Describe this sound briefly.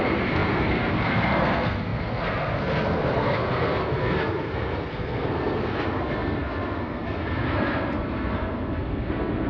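Airbus A330-200 jet engines at climb power after takeoff.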